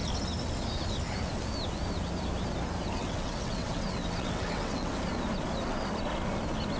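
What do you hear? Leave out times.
Outdoor field ambience.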